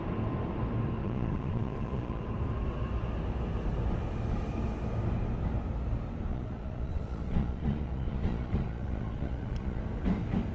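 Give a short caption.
Electric train running through the station.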